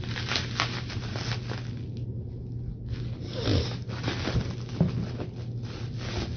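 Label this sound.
bubble wrap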